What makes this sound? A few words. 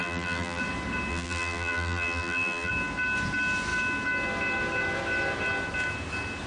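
crossing bell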